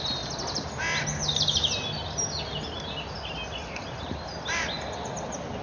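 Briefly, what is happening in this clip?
Small songbirds chirping and trilling.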